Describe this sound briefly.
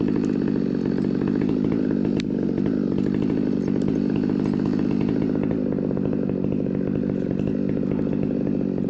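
A small engine running steadily at one constant speed, with no revving or change in load.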